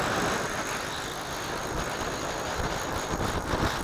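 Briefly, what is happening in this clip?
Single-cylinder two-stroke WSK motorcycle engine running while riding, under heavy wind noise on the microphone.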